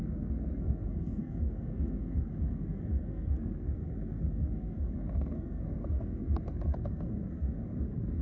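Low, steady rumble of a car's engine and running gear heard from inside the cabin in stop-and-go traffic. A short run of rapid ticks comes a little after six seconds in.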